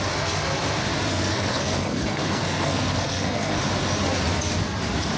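Steady din of a garment factory floor, with many industrial sewing machines running at once.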